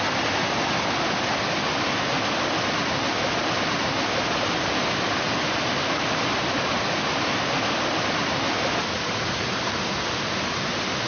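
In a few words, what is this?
stream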